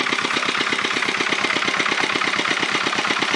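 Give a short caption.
A small engine running steadily with a rapid knocking beat.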